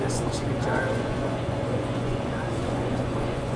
Library, The College of New Jersey, Pennington Road, Ewing Township, NJ, USA - Starbucks
Capturing the chaos of Starbucks by placing the recorder near the ordering station.